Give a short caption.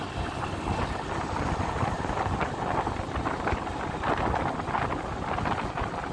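ATV engine running under way on a gravel and dirt road, with tyre and wind noise.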